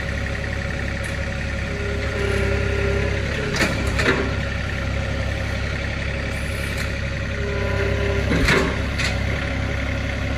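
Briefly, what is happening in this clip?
John Deere 3032E compact tractor's three-cylinder diesel engine running steadily as the tractor drives up and works its front loader grapple.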